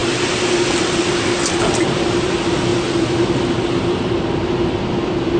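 Rinse water spraying onto a car in a Ryko SoftGloss XS rollover car wash, heard from inside the cabin as a steady hiss over a steady hum. The spray's hiss thins out about four seconds in.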